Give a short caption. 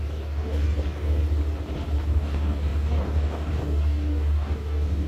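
Steady low rumble of motor traffic.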